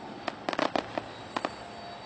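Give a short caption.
Aerial firework shells bursting overhead.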